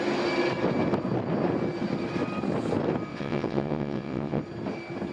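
Airbus A330-200's General Electric CF6-80E1 turbofan engines running steadily at low power as the airliner lines up on the runway for takeoff: an even rush of jet noise with a faint high tone over it.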